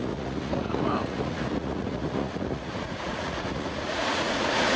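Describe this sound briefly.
Gusty wind blowing on the microphone over the sound of surf breaking on the beach, the noise rising and falling in uneven swells.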